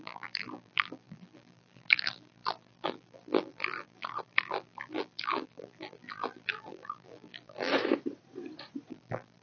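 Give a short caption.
Close-miked eating sounds of chicken biryani being eaten by hand: dense, irregular wet chewing clicks and lip smacks.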